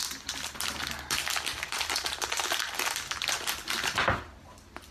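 Crinkly plastic wrapper of a chocolate digestive biscuit pack rustling and crackling as it is worked open by hand, stopping about four seconds in.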